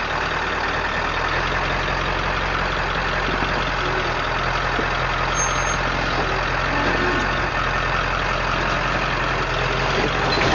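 Heavy diesel pickup engine running steadily at low speed while the loaded truck camper crawls over boulders and rock, with a brief knock near the end.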